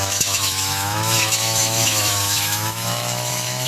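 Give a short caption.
Backpack brush cutter's small engine running under load as it cuts grass, its pitch rising and falling as the operator works.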